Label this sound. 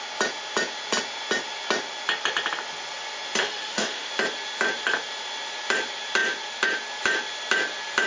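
hammer on anvil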